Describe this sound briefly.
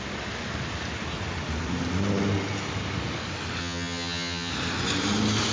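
City street traffic on wet pavement: a steady rush of passing vehicles.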